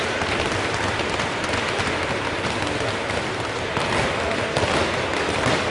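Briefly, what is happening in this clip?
Several handballs bouncing on a wooden sports-hall floor, many bounces overlapping, mixed with running footsteps and voices.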